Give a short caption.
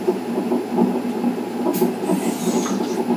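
Fetal heartbeat picked up by a Philips fetal monitor's Doppler ultrasound transducer and played through the monitor's speaker as a rapid, steady pulsing beat at about 138 beats a minute, within the normal range for a fetal heart.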